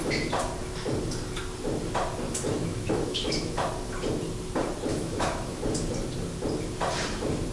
North Korean Infiltration Tunnel #4
A fourth infiltration tunnel was discovered on 3 March 1990, north of Haean town in the former Punchbowl battlefield. The tunnel's dimensions are 2 by 2 m (7 by 7 feet), and it is 145 metres (476 ft) deep.
1. Water dripping within the tunnel 2. Narrow gauge railway cart inside the tunnel 3. Propaganda broadcast heard braodcasting from North Korea into the Punchbowl Valley